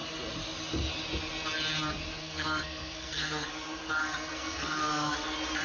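Cordless angle grinder running with a steady whine, its disc pressed against chainsaw chain teeth in short grinding passes about every two-thirds of a second from about a second in, sharpening the chain.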